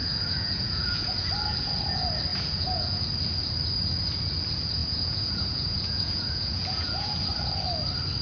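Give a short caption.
Forest ambience: an insect's steady high-pitched drone.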